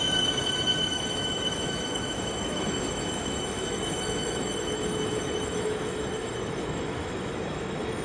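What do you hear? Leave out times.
Siemens Nexas electric multiple unit pulling into a platform and slowing to a stop. Its wheels run on the rails under a steady whine of several held high tones from the traction and braking gear.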